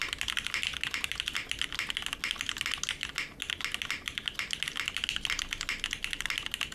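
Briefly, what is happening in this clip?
Fast, continuous typing on a GHS.RAR custom mechanical keyboard with a full aluminium plate, GMK keycaps and lubed, broken-in Cherry Hyperglide MX Black linear switches. Keystrokes run together with a few brief pauses.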